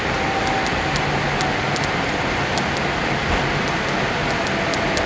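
Steady cabin noise inside a Boeing 787-8 airliner rolling on the ground after landing: the even rush of engines and air, with a faint low hum, with scattered faint clicks throughout.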